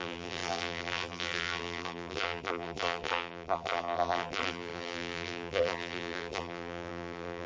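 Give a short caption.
Kitchen clatter.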